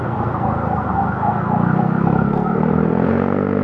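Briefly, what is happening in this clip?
Motorcycle engine running at low road speed.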